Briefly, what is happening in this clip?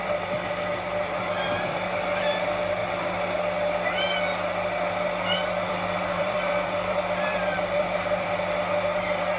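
A Norwegian Forest Cat kitten about a month old mewing.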